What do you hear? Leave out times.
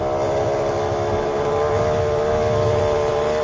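Chainsaw running steadily at high revs.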